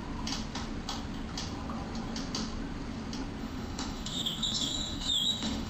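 Coloured pencil scratching on paper in short, irregular strokes, with a bird chirping several high notes about two-thirds of the way in.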